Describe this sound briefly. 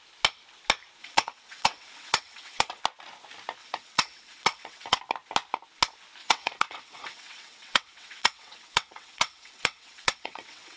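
Hand hammer striking a red-hot iron plate on a stone anvil, forging it into a pan.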